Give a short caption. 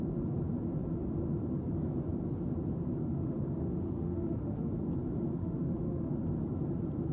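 Boeing 737-700 cabin noise during the approach: a steady low rumble of the CFM56-7B turbofan engines and airflow past the fuselage, with a faint steady whine above it.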